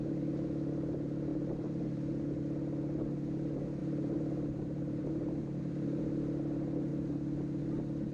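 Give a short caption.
Wake boat's inboard engine running steadily at towing speed, a constant drone that holds its pitch throughout.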